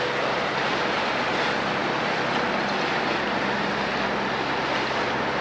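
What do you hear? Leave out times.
Steady wind and water noise on the shore of a strait, with a low, steady engine drone from a passing container ship.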